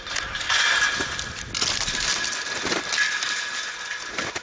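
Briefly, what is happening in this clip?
Hand pruning shears snipping grapevine canes, with the dry cane wood crackling and snapping as it is pulled off the trellis wires.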